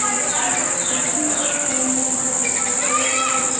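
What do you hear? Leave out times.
Steady, high-pitched chorus of night insects such as crickets, running without a break.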